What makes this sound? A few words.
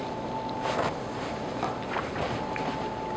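spoon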